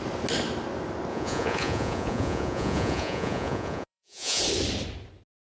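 Plastic circuit breaker being pushed back into a transfer switch panel, with quiet handling noise and two sharp clicks, about half a second and one and a half seconds in. The sound then cuts out and a louder whoosh transition effect sweeps through about four and a half seconds in.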